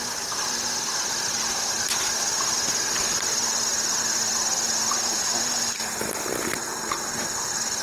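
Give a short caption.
Steady high-pitched chorus of crickets trilling, with a scattered handful of sharp clicks.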